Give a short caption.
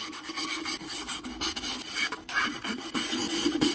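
A strip of sandpaper pulled back and forth around the carved twisted stem of an apple-wood burl goblet: a rasping rub that swells and fades with each stroke.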